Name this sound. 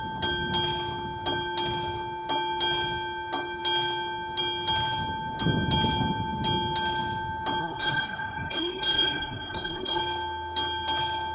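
crossing bell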